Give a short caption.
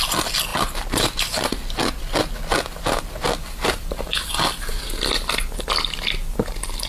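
Teeth biting and crunching through a block of clear ice, with pieces chewed up.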